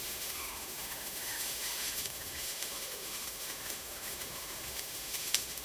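Stick-welding arc of a 2.5 mm 6013 electrode (Fontac) burning steadily, with a continuous crackling, frying hiss as the bead is laid, and one sharp pop near the end.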